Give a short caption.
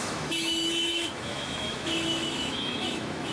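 Two horn blasts.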